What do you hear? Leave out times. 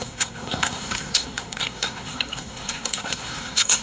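A person chewing a mouthful of kimchi fried rice close to the microphone, with irregular soft clicks and ticks of mouth and utensil.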